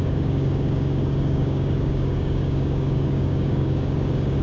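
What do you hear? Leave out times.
Helicopter in steady cruising flight: a constant engine and rotor drone with a steady low hum and a high whine over it.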